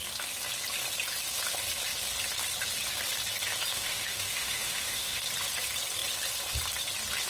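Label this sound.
deep frying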